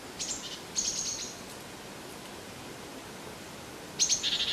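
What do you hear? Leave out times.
Small songbirds calling in the forest: short high chirps scattered throughout.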